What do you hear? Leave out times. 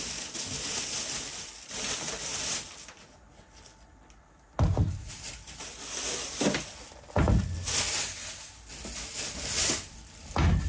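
Lidded plastic food bowls and a large plastic drink bottle set down one by one on a wooden table: a series of separate dull thunks, about a dozen, with faint crinkling of plastic packaging between them.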